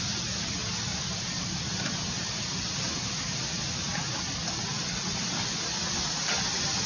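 Steady hissing outdoor background noise with a low hum underneath and a few sharp clicks in the last few seconds; the sound cuts out completely just before the end.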